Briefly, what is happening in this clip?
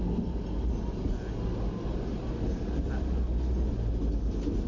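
Hong Kong double-deck electric tram pulling away and running on street track, heard from on board: a low rumble of wheels and motor that grows louder as it gathers speed.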